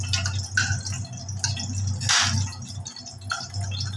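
Slotted spatula scraping and tapping on a ceramic plate as carrot strips and raisins are pushed off it onto rice in an aluminium pot: a few sharp clicks, the loudest about two seconds in, over a low steady hum.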